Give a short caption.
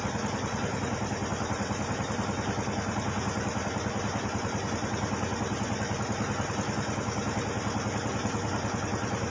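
Pompong (wooden cargo motorboat) engine running steadily with an even, fast pulse as the boat moves under way with a load of logs.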